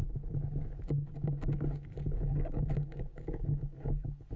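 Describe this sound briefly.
Muffled underwater noise through a camera housing: a scuba diver's regulator breathing and exhaled bubbles, swelling and fading in long cycles with small crackles through it.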